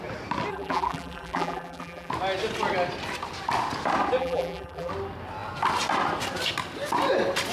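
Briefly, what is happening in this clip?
A small rubber ball in a doubles rally, slapped by gloved hands and smacking off the concrete wall and ground in sharp slaps at irregular intervals. Players' voices and calls run in between.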